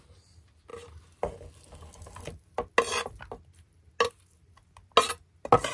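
Chef's knife scraping diced raw lamb and fat off a wooden cutting board into a metal frying pan, with scraping between about half a dozen sharp knocks of blade and board against the pan.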